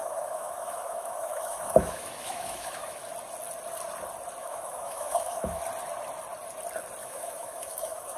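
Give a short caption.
River water flowing and trickling steadily, with four sharp knocks spread through it.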